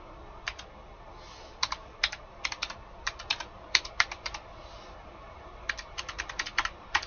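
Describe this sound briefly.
Typing on a computer keyboard: irregular runs of quick keystrokes, broken by short pauses.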